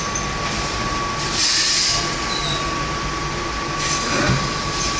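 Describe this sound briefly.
Paper-pulp egg tray moulding machine running through its regular cycle.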